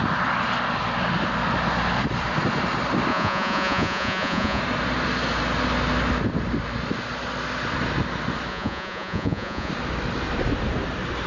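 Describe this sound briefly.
Massey Ferguson 8480 tractor's six-cylinder diesel engine running steadily under load, pulling an eight-furrow reversible plough, with scattered rattles and knocks.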